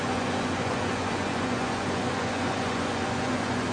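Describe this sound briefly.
Steady machinery hum and rush of air, with a constant low drone, typical of the air-conditioning and equipment running in a hangar.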